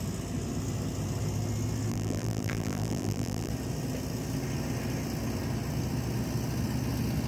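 Heavy diesel engines of a concrete pump truck and transit mixer truck running steadily, a continuous low drone.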